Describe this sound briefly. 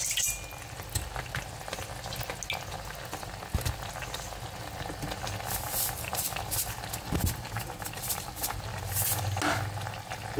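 A stainless pot of whole chicken and vegetables cooking on the stove, with a steady hiss that slowly grows louder. A handful of sharp knocks and clinks stand out above it.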